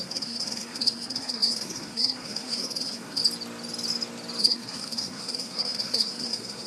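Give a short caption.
A cricket chirping steadily in quick, high-pitched pulses, over a faint steady low hum.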